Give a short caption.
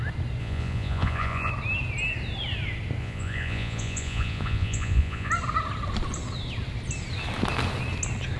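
Wild turkey gobbling several times, each gobble a quick rattling run of falling notes.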